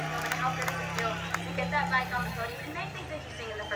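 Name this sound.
motorcycle engine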